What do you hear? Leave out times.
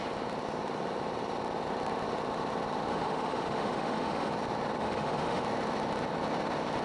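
Steel Tailor portable CNC cutting machine's torch cutting steel plate.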